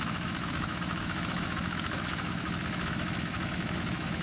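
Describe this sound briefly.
Yanmar TF85 hand tractors' single-cylinder diesel engines running steadily under load while ploughing wet paddy soil.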